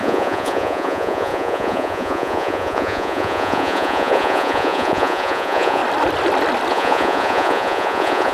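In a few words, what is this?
river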